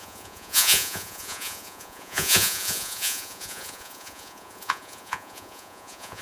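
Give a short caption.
A dark stirring utensil working a thick sauce around a metal saucepan, with irregular knocks and scrapes against the pan's sides and bottom, over the faint steady hiss of the simmering pan.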